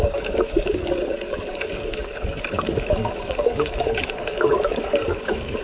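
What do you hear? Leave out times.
Water sloshing and gurgling, with scattered small clicks and crackles throughout.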